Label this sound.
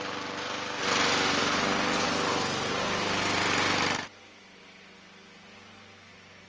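lawn mower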